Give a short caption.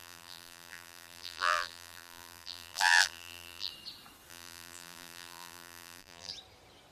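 Woodland birdsong.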